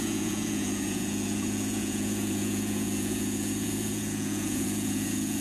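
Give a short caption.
Dynapac CT300 pad-foot soil compactor's diesel engine running steadily as the machine works over loose fill.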